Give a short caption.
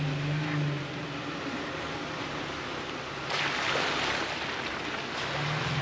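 4x4 engine running at low speed on a rough, wet dirt track.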